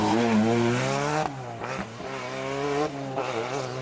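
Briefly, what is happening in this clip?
Ford Sierra Cosworth rally car's turbocharged four-cylinder engine revving hard, its pitch climbing.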